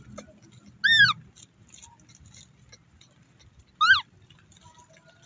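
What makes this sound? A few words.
monkey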